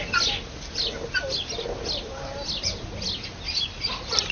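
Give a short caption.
Many small birds chirping together in a steady chatter of short, high chirps, with a few lower calls mixed in.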